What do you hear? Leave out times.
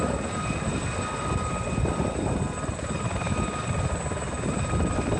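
Aérospatiale Gazelle helicopter hovering close by: loud steady rotor noise with a constant high turbine whine.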